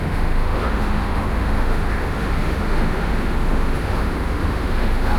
樂合里, Yuli Township - In front of the convenience store
In front of the convenience store, Tourists, Traffic Sound